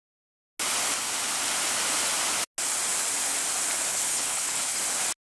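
Steady rush and splash of water falling down a garden waterfall wall and fountain jets. The sound cuts in about half a second in, drops out for a moment halfway through, and cuts off abruptly shortly before the end.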